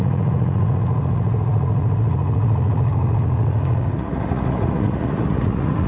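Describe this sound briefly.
1966 Corvette's 427 cubic-inch big-block V8 with side pipes, heard from inside the car while driving.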